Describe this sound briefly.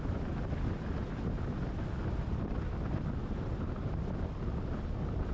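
Wind buffeting the microphone: a loud, steady rumbling noise with no letup.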